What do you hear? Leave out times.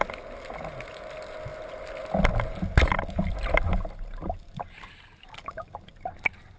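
Underwater audio from a speargun-mounted camera.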